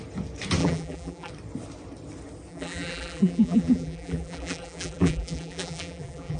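A small puppy snuffling quietly while it nuzzles, with a few soft clicks and a quick run of four short low grunts about halfway through.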